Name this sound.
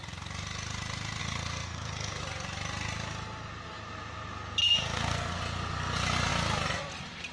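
tractor engine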